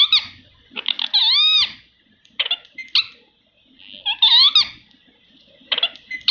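Indian ringneck parakeets giving a string of squeaky calls that rise and fall in pitch, in short bursts with pauses between, one longer call about one and a half seconds in.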